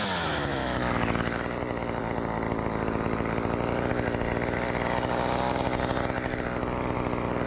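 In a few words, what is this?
chainsaw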